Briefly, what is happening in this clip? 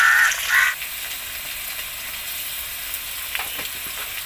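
Sliced onions and chillies sizzling in hot oil in a wok as they are stirred and scraped with a metal spatula, with sharp clinks of the spatula against the pan.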